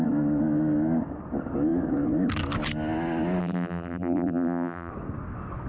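Off-road race machine's engine heard from the rider's helmet, revving up and falling back over and over as the throttle is worked along a wooded trail. A quick cluster of sharp clatters comes about halfway through.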